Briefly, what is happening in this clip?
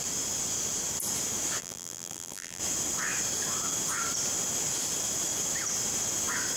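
Steady high-pitched insect chorus.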